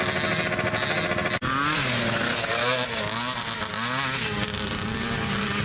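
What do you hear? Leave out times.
Mini quad (youth ATV) engines running steadily.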